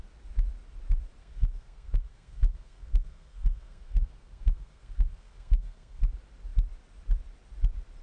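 Walking footsteps, about two a second, heard as dull low thumps through a head-mounted camera.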